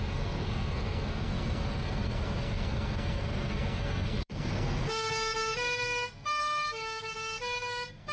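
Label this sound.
melodic horn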